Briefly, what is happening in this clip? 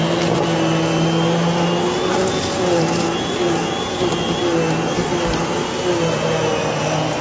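Vacuum cleaner running with its lit floor head pushed over carpet, a steady hum whose pitch wavers and dips as the head moves.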